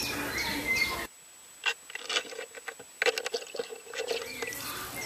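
Birds chirping outdoors, then an abrupt change to muffled underwater sound from a submerged camera: irregular clicks and pops with water noise for about three seconds, before the outdoor ambience returns.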